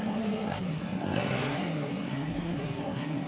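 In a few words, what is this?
ATV engine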